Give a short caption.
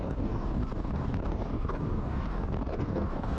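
Wind buffeting the microphone over the steady noise of a moving vehicle on the road.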